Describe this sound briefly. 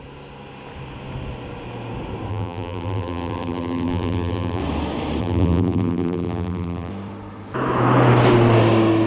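Audi S1 Sportback's turbocharged 2.0-litre four-cylinder engine accelerating through the gears, its note climbing in pitch again and again.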